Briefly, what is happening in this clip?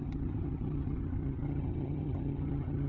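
Kawasaki Z900's inline-four engine idling steadily.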